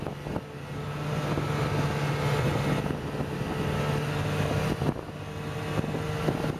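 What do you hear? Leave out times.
Snowmobile engine running at trail speed, its pitch dipping and rising a few times with the throttle. Wind buffets the microphone, and the ride over the trail adds jolts.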